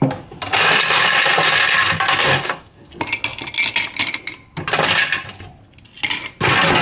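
A porcelain mug being handled on a shelf among plastic-wrapped groceries: clinks and rustling in four bursts with short pauses between them.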